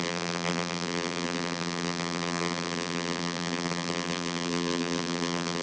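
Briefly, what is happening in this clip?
Small petrol engine of a Frontier OS35 portable bandsaw sawmill running steadily at high speed.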